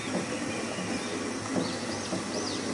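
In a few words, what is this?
bird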